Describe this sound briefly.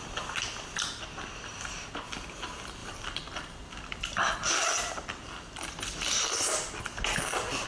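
Close-up mouth sounds of eating braised octopus: wet chewing, lip smacks and clicks.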